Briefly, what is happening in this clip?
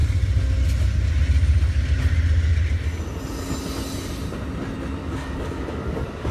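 Amtrak Silver Star passenger train pulling out, led by its diesel locomotive.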